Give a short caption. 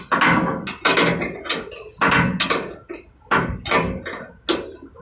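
Irregular metallic clicks and clinks, about a dozen short knocks, as an air-line fitting is worked onto the supply port of a truck trailer's brake relay valve with a wrench and gloved hands.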